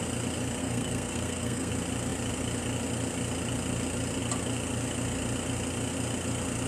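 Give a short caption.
Steady mechanical hum of a running Karl Suss MJB3 mask aligner setup, with a fast even pulsing underneath.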